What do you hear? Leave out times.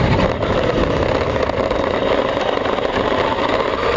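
Traxxas E-Maxx electric RC monster truck heard from a camera mounted on its body: the motors and gearing whine up and down with the throttle over steady tyre and chassis noise, with many knocks as it runs over the driveway and lawn.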